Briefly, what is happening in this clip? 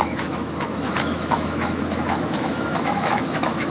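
Shod hooves of a Thoroughbred horse clip-clopping on pavement at a steady walk, with an even rhythm of sharp hoofbeats.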